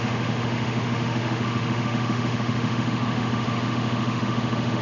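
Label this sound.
hum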